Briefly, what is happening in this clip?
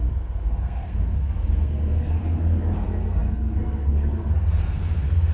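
Busy city street.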